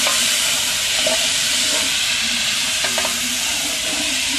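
Tomatoes, garlic and onion sizzling in ghee in a large aluminium pot, a steady hiss, while a spoon stirs and knocks against the pot a few times.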